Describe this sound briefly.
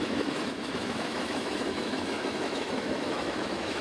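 Mixed freight train's covered hopper and tank cars rolling steadily past close by: a continuous rumble and clatter of steel wheels on the rails.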